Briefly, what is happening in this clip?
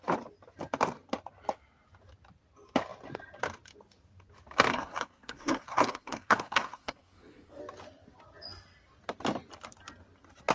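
Hard plastic blister packs of die-cast toy cars clicking and crackling as they are handled and taken off pegboard hooks, in irregular clusters of short, sharp clicks.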